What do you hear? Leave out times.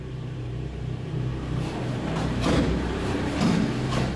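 Cotton karate gi snapping with fast strikes during a kata.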